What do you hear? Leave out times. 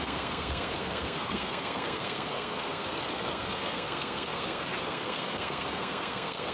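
Steady rain falling on tree foliage, an even hiss of many drops.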